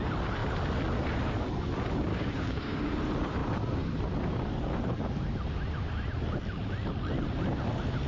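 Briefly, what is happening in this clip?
Wind rushing loudly over the microphone of a vehicle moving fast in pursuit, with engine noise underneath.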